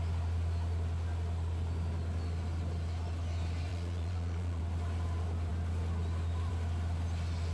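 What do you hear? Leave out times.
Steady low drone of a tour boat's engine under way, with the rush of water churning in its wake.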